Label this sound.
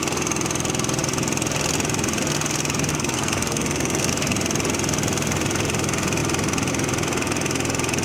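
boat motor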